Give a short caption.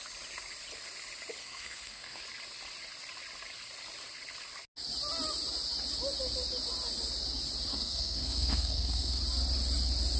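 Steady high-pitched chorus of insects droning at a constant pitch.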